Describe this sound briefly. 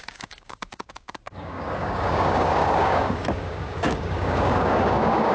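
A car driving past on a street.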